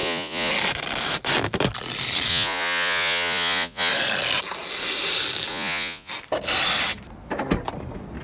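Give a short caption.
Protective plastic film and tape being peeled off the new interior trim of a Kia Carnival.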